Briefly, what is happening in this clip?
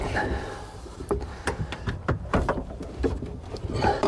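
A pry bar working a skid steer's recirculation air filter out from behind the seat: irregular clicks and knocks as the metal retaining clips pop loose, with scraping of metal on the plastic filter housing between them.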